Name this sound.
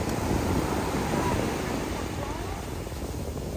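ocean surf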